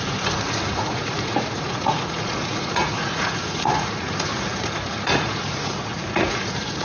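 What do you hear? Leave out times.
Wooden spoon stirring a simmering mix of fermented romaine lettuce, tomato and egg in a stainless steel pot, knocking against the pot about a dozen times at uneven intervals, over the steady hiss of the simmering food.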